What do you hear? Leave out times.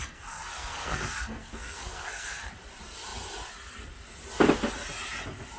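SLM-built rack steam locomotive hissing steam, with irregular puffs of exhaust.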